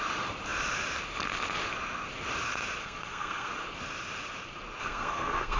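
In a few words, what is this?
ocean wave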